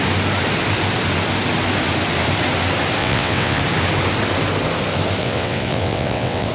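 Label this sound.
stream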